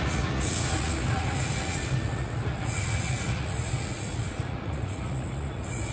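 Freight train rolling away with an 82 class diesel-electric locomotive: a steady low rumble of engine and wagon wheels on the rails that slowly fades, with faint wheel squeal.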